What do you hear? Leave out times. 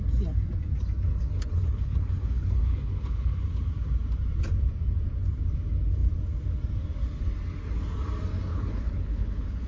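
Low rumble of a car's engine and road noise heard from inside the cabin as the car drives along.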